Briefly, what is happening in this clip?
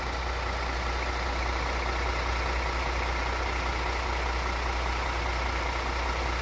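MAN TGX 26.470 tractor unit's 12.4-litre straight-six diesel idling steadily.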